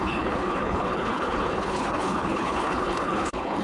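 Steady outdoor harbour-side background noise, a broad rumble like wind and distant traffic, broken by a brief dropout about three and a half seconds in.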